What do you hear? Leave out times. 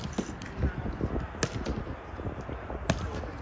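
Footballs thudding against gloves and turf in a goalkeeper drill.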